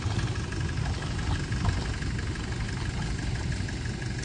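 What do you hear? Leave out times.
Toyota Hilux pickup engine idling steadily.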